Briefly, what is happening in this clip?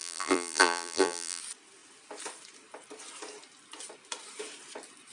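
Boiled arhar and moong dal being stirred into a sizzling masala in a nonstick kadhai with a slotted plastic spoon: the spoon scrapes and knocks against the pan over a frying sizzle.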